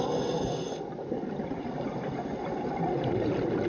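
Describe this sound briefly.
Diver breathing through a scuba regulator underwater.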